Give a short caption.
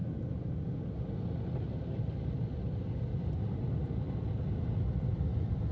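Mark VII ChoiceWash XT rollover car wash working over the car, heard from inside the cabin.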